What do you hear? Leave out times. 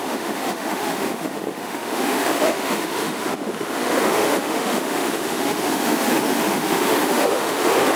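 Baltic Sea waves breaking and washing up over sand: a continuous rush of surf that swells and eases as each wave comes in.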